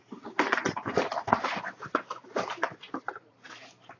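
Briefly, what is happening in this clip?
Foil wrappers of jumbo baseball card packs crinkling and rustling as the packs are pulled from the box and stacked, in a quick, irregular run of crackles and taps.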